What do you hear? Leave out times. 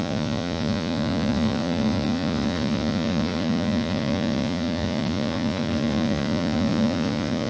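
Neato XV-21 robot vacuum running on carpet: a steady mechanical hum from its motor and brush.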